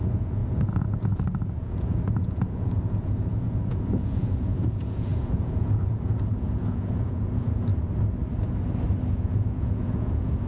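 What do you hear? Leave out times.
A moving car heard from inside the cabin: steady low road and engine rumble.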